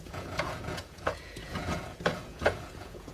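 Plastic spatula stirring diced potatoes frying in a non-stick pan, knocking and scraping against the pan five or six times over a faint sizzle.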